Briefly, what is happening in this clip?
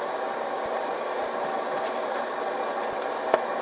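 A steady mechanical drone, like a motor running.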